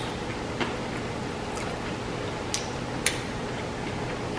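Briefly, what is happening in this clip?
Person eating close to the microphone: quiet chewing with about five sharp mouth clicks and smacks, over a faint steady hum.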